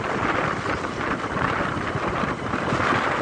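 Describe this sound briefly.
Steady rushing road and wind noise of a motorcycle ride, with wind on the microphone and the noise of vehicles on the road.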